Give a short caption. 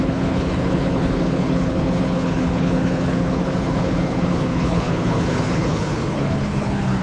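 A steady mechanical drone with two held low tones over a noisy rumble.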